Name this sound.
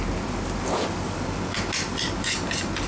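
screwdriver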